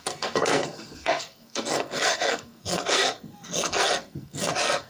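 Large kitchen knife slicing through a tomato onto a plastic cutting board: a run of short cutting strokes, about two a second.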